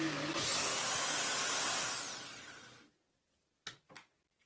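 Drill press turning a hole saw through plywood; about half a second in the low hum gives way to a higher whine that rises and grows louder, then the motor winds down and stops about three seconds in. A few light knocks follow.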